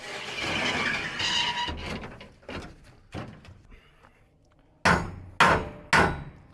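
A sheet of aluminum diamond plate scraping for about two seconds as it is slid onto a rusted steel truck bed. A couple of light knocks follow, then four sharp hammer blows about half a second apart as the plate is knocked into place.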